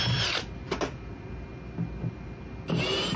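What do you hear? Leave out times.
Power drill backing out the screws of a speaker cabinet's corner braces, running in three short bursts.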